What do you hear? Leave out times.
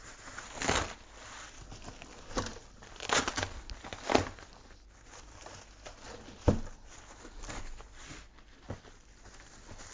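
Bubble wrap and plastic packing film crinkling and rustling as a parcel is unwrapped by hand, with irregular sharp crackles.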